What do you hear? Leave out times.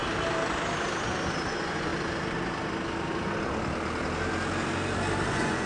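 Single-deck diesel buses driving past close by: engine drone with a whining pitch that rises and falls, over steady city traffic noise.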